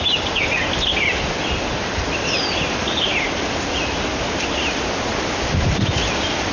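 Typhoon wind rustling steadily through tree leaves, with small birds chirping several times in the first half. A gust rumbles low on the microphone about five and a half seconds in.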